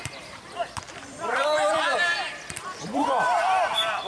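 A football being kicked on a grass pitch: three sharp single thuds, spaced apart. Players' raised voices shouting across the pitch join in from about one and a half seconds in and are the loudest sound.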